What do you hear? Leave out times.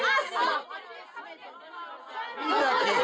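A group of women all talking and shouting over one another at once, an excited squabble.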